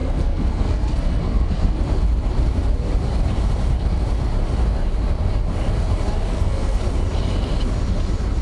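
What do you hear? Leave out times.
Passenger train running at speed, heard from inside the coach: a steady, loud, low rumble of wheels and car.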